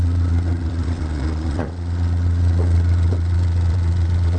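Pontiac Solstice's turbocharged four-cylinder engine idling steadily on its first run with a newly fitted EFR turbocharger, running smoothly and sounding good.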